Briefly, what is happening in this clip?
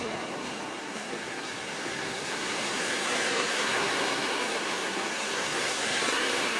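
PKP Intercity passenger coaches rolling past on the rails, wheels clicking over rail joints and squealing at times. The rushing sound swells and eases.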